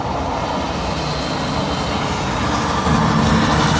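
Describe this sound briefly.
Steady outdoor background hum like traffic.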